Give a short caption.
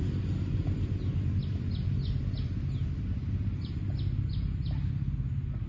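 Steady low outdoor rumble.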